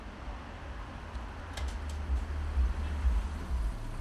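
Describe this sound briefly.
Road traffic on a city street.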